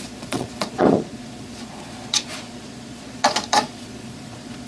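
A few light knocks and clicks from a plastic hoop that a dog is handling bumping against a plastic traffic cone and the floor, with one louder thud about a second in.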